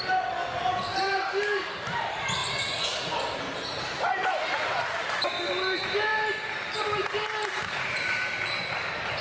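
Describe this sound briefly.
Live sound of a basketball game in a large gym: a basketball bouncing on the court with frequent short knocks, amid players' and spectators' shouts and chatter.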